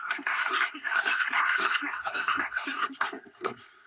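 Steel spoon stirring and mashing thick pav bhaji in a stainless steel pan: a rapid, continuous wet scraping, then a couple of sharp knocks of the spoon against the pan near the end.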